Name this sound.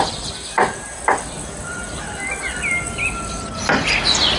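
knife chopping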